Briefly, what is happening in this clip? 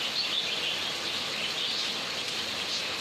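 Steady rain falling, an even hiss throughout, with birds chirping over it.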